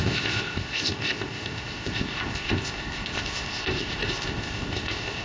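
Rubber door weather stripping being pressed back onto the door-opening flange by hand: scattered soft taps and rubbing, with one sharp click about three and a half seconds in.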